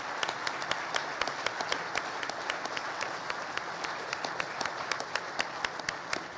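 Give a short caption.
A large audience applauding: dense, steady clapping from many hands that starts suddenly.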